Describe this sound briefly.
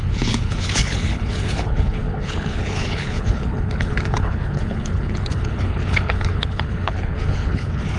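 Steady low rumble throughout, with scattered sharp clicks and scrapes as small dry cat treats are dropped onto a paper plate.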